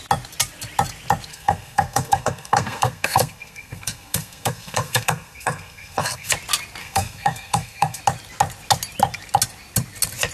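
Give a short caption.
Cleavers chopping on thick round wooden chopping blocks, cutting through prawn shells and legs.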